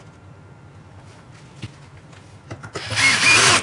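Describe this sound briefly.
Cordless drill driving wood screws into pine in about seven short runs.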